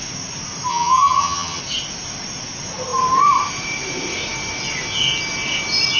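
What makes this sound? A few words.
bird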